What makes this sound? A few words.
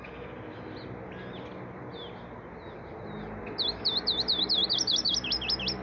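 songbird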